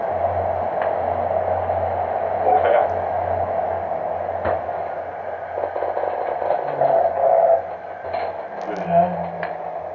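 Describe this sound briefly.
Steady drone and low hum of a man-rated human centrifuge spinning at 4 G, heard from inside its gondola, with a few faint clicks.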